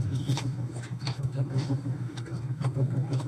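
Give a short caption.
Close-up chewing of crisp raw cucumber: irregular wet crunches and mouth clicks, over a steady low hum.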